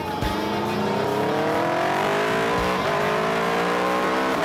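Aprilia Tuono V4R's V4 engine pulling hard under acceleration, its pitch climbing steadily, with a brief drop about two and a half seconds in at an upshift before it climbs again. Wind and road noise are heard from a camera mounted low by the front wheel.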